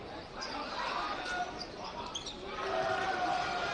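Basketball being dribbled on a hardwood court during live play in a large gym, with short sharp strokes and voices in the background.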